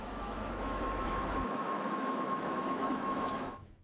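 Steady background hum and hiss of ambient location sound with a faint high whine, a single click about three and a half seconds in, fading out near the end.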